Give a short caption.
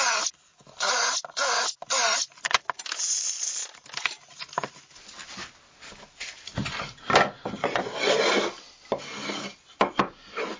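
Cordless drill boring holes into a birch log in many short bursts, the motor whirring up and down.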